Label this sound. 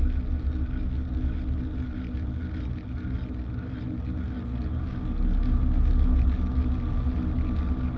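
soundtrack drone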